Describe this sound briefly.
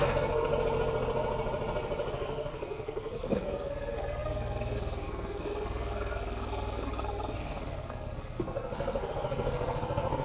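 Elephant calls.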